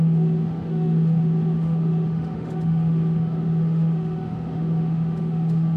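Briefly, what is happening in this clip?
Airbus A319's jet engine at taxi power, heard inside the cabin: a steady low hum that wavers gently in level, with fainter higher tones and a hiss of cabin air noise.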